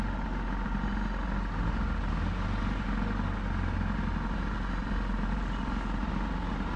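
A shikara tour boat's engine running steadily while the boat moves along the canal, heard from on board as an even, unchanging hum.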